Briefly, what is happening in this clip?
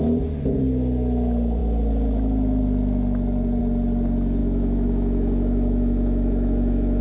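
A car engine starting.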